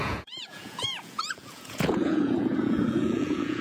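A few short, high squeaky calls that rise and fall, then a loud, muffled rush of water and bubbles from a phone recording underwater in a pool, starting about halfway through.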